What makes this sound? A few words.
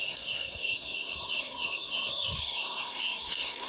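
insect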